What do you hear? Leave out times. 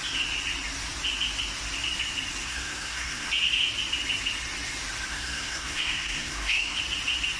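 Frogs calling.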